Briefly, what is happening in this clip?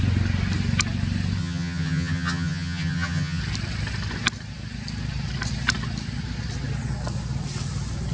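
Low steady rumble, as of a motor running.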